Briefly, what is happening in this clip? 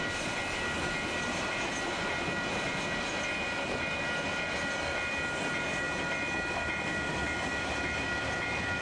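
A long freight train of box and container wagons rolling steadily past, with the clickety-clack of wheels on the rail joints. Over it runs a steady high-pitched ringing from the level crossing's alarm bells.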